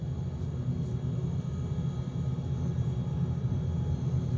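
Steady low rumble with a faint steady hum above it, and a few faint ticks scattered through.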